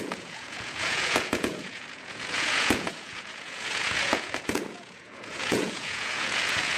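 Aerial fireworks shells bursting one after another: sharp bangs about once a second, with swells of hiss from the burning stars between them.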